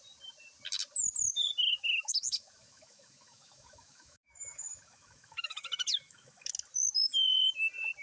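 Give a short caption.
Brown-chested jungle flycatcher (sikatan rimba dada coklat) singing in the loud, open 'ngeplong' style.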